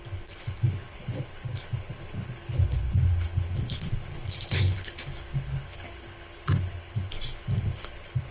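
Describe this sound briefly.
Trading cards being handled and set down between plays: scattered soft taps and light clicks.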